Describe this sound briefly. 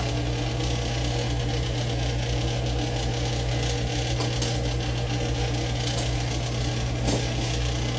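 Kitchen chimney (range hood) exhaust fan running steadily, a loud low hum with rushing air noise, loud enough for it to be taken for a burst silencer. A few faint clicks over it.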